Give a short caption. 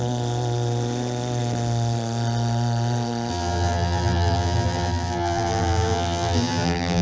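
Holzfforma G660 92 cc two-stroke chainsaw with a modified Bulletproof Performance muffler, running at full throttle at steady high revs as it cuts through a log.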